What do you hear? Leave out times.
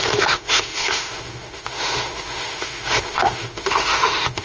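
Cardboard packaging being opened and handled: rustling and scraping of the box's flaps, with a few sharp clicks.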